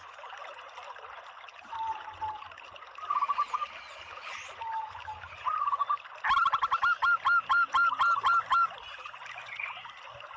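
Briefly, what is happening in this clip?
Female zebra dove (perkutut) calling.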